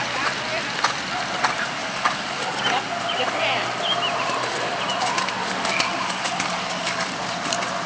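Hoofbeats of a horse cantering and trotting on sand arena footing, a regular beat, with a few bird chirps in the middle.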